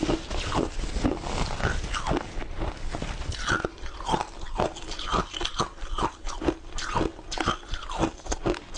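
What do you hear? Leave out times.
Ice being bitten and chewed right at the microphones.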